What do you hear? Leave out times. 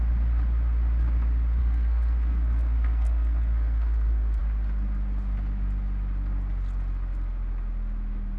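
1994 Nissan Primera P10 1.6 SLX's 1.6-litre four-cylinder petrol engine and exhaust running under way with a steady deep drone.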